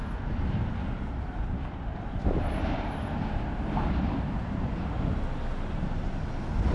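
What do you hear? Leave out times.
Steady, loud low rumble of city street traffic, with heavy vehicles passing.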